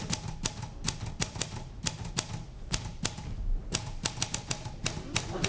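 Keys of a portable manual typewriter clacking in irregular runs of typing, with a short pause a little past halfway.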